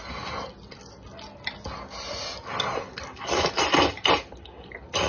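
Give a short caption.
A person eating spicy flat noodles with wooden chopsticks from a heavy dark bowl: irregular slurps and wet chewing, with chopsticks clicking and scraping against the bowl.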